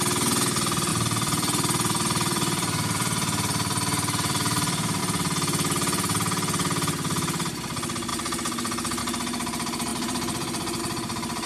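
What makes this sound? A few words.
boat engine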